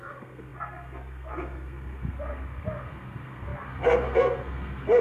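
Light Brahma chickens clucking in short, repeated calls, with three louder calls near the end.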